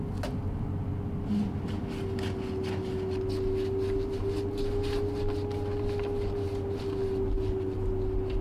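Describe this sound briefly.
Sound-design drone: one held tone that wavers slowly in pitch over a low hum.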